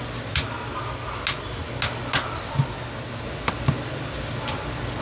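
Sharp plastic clicks from a plastic pry tool working along the edge of a Realme C11 phone's back cover, the cover's clips snapping loose: about five loud clicks in the first two and a half seconds, then a few fainter ones.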